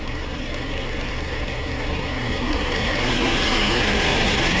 Sound effects > Other mechanisms, engines, machines
clip auto (18)
Auto, Avensis, Toyota